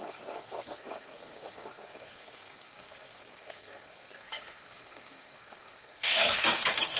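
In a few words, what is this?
knife chopping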